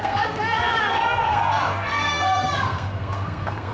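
A small group of gymnastics teammates shouting and cheering together with raised, overlapping voices, dying down about three seconds in.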